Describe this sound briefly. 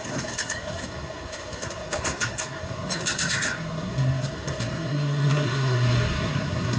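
Stick-welding arc on hollow steel tubing crackling in several short spurts, as tack welds, over a steady whine from the inverter welding machine.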